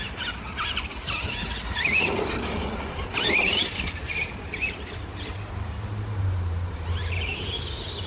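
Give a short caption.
Arrma Granite 4x4 RC monster truck's electric motor and drivetrain whining at speed, the pitch rising and falling with the throttle.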